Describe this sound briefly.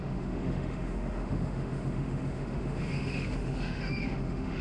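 Sea-Doo jet ski engine running at steady cruising speed.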